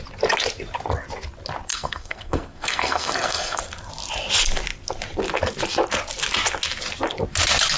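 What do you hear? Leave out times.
Close-miked mukbang eating sounds: crunching bites and chewing of a cheese-sauce-dipped sub sandwich.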